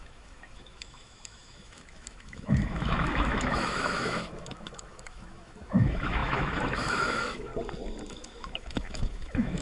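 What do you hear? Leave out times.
Scuba diver breathing underwater through a regulator.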